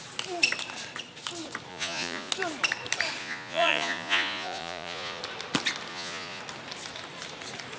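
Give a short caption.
Table tennis ball clicking sharply and irregularly against bat and table, over the murmur of voices in a large hall.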